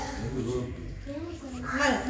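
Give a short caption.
Young children talking quietly.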